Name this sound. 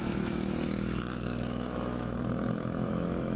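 truck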